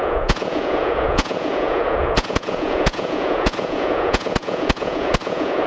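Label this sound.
rifle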